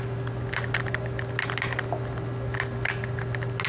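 Clicking from the torque-adjustment gears of an Atlas Copco LTV pneumatic clutch tool as a cross-point adjusting key is turned in them. There are about seven sharp, irregular clicks, some in quick pairs. Each click means the clutch torque setting is being changed, here raised.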